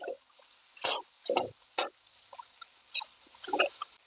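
Metal spatula scraping and knocking against a steel wok while stirring and breaking up rice, in a series of irregular short strokes.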